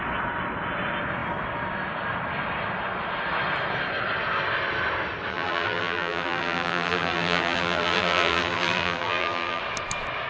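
Boeing 747 on final approach, its four jet engines running with a steady rushing roar. The sound gets louder about half a second in and brighter as the aircraft comes closer.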